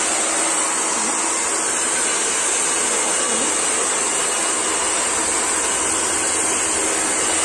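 Handheld hair dryer running steadily, blowing onto long hair as it is combed straight: an even rush of air with a steady hum and a high whine.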